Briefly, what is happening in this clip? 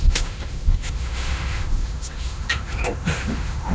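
Scattered metallic clicks and knocks of a fan pulley being handled and fitted onto a water pump, over a steady low rumble.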